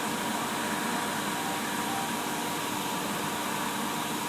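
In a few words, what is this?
background noise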